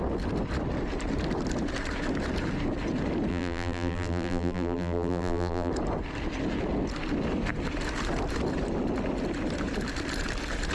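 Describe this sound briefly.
Steady wind rush on the microphone, with tyre rumble and small rattles from a mountain bike riding fast over a gravel track.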